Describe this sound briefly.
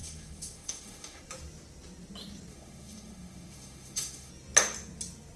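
Eating at a table.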